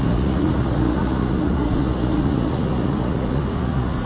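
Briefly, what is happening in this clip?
Steady low rumble of outdoor city ambience.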